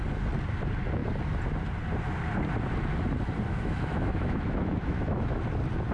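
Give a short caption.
Steady rush of wind on the microphone of a camera travelling with a bicycle race at racing speed, around 26 mph.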